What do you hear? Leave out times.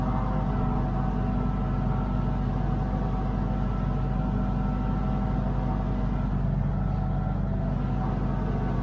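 International 1455 tractor's diesel engine running steadily at a constant speed, a continuous low hum with no changes.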